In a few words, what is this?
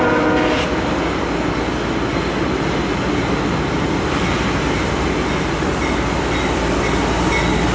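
freight train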